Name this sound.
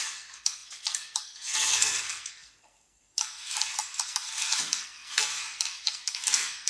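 RC truck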